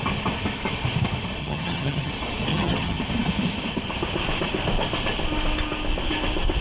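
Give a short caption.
Deccan Queen passenger coach running at speed, wheels clattering over the rail joints with an irregular knocking.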